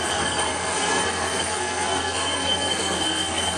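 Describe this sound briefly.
Freight train passing.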